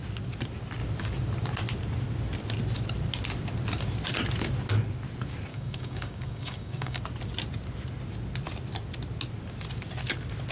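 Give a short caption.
Chrome trading cards clicking and sliding against one another as a stack is flipped through by hand: faint, irregular clicks.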